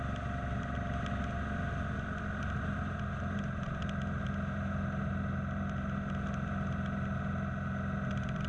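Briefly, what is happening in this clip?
Motorcycle engine running steadily at highway cruising speed, with a constant rush of wind and road noise over it.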